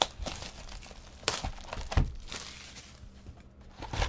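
Clear plastic shrink wrap being torn and peeled off a trading-card box, crinkling with sharp crackles, quieter for a moment about three seconds in.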